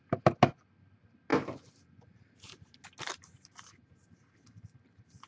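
A few sharp clicks and taps as a cardboard trading-card box is handled on a wooden desk, then short bursts of crinkling and rustling from a foil-wrapped card pack being handled.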